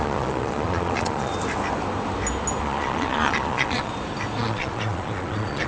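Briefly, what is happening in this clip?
Welsh Harlequin and Ancona ducks quacking as they forage on weeds.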